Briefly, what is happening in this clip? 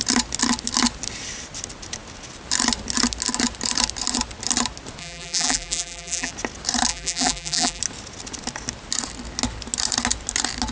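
Keycaps being pried one by one off a SteelSeries Apex Pro TKL keyboard with a keycap puller, and set down on the desk.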